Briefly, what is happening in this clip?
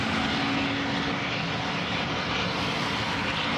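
Boeing 787-8 Dreamliner's twin turbofan engines on landing.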